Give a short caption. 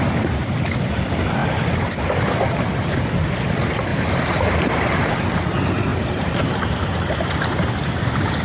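Steady rush of water pouring over a dam spillway, with a few scattered clicks and knocks.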